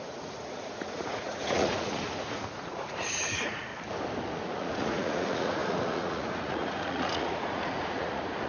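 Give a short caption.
Sea surf washing against a rocky shore, a steady rush of water with wind on the microphone.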